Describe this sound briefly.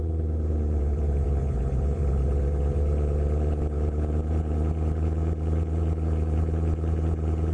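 BMW E90 M3's 4.0-litre V8 cold-starting through a Meisterschaft GT aftermarket exhaust.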